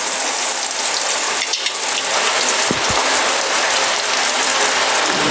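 A spice-coated whole chicken deep-frying in hot oil in an iron karahi, freshly lowered in: a steady sizzle and bubbling of oil, with a few light ticks about two and three seconds in. The sizzle grows fuller near the end.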